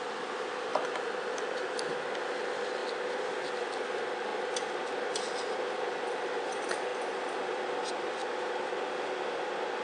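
Steady hum and hiss of room and equipment noise, with a few faint, short clicks.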